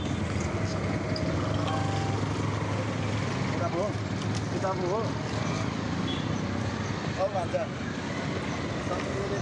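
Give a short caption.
Street ambience: a steady rumble of road traffic with people talking over it.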